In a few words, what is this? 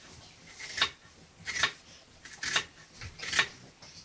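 knife chopping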